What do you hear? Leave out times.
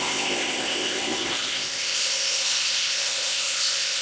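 Angle grinder with a thin cutoff wheel cutting through the sheet-metal floor and kick panel of a 1966 Ford F100 cab, a loud, steady grinding with a motor whine. The whine briefly drops and picks up again a few times as the wheel is eased off and back into the cut.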